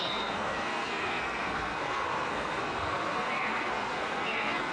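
Steady wind noise on the microphone, with a few short bird chirps: one right at the start and two more about three and a half and four and a half seconds in.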